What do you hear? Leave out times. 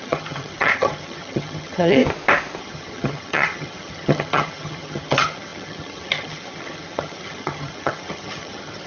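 A kitchen knife cutting through a block of cheese and knocking on a cutting board.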